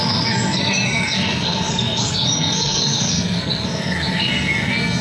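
Birdsong played through the exhibition's sound system: a run of short high chirps over a steady low hum.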